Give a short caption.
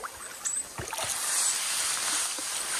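Canoe paddles dipping and pulling through lake water, with irregular splashes and drips over a steady watery wash.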